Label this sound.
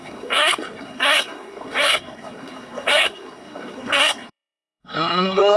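duck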